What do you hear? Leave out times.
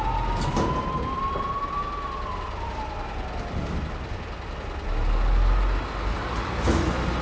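Emergency vehicle siren wailing.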